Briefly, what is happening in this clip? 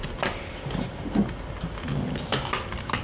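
Scattered light clicks and taps from a clear plastic snowmobile handguard shell being handled and pressed by hand.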